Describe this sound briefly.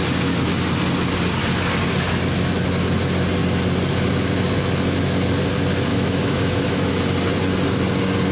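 Engine of a moving road vehicle heard from on board, running steadily with road noise.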